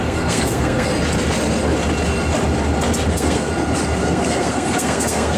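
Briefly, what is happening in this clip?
Diesel locomotive heard from inside the cab while rolling: engine rumble, wheels clicking over rail joints, and a steady high wheel squeal.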